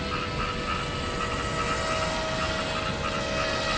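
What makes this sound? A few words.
RC air boat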